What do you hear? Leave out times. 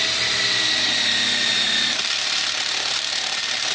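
Cordless power driver running steadily as it drives a mounting bolt into an ATV's nerf bar bracket, its whine sagging slightly in pitch.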